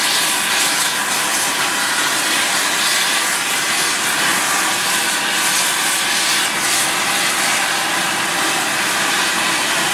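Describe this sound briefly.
Yellowstone steam vent (fumarole) venting steam with a loud, steady hiss.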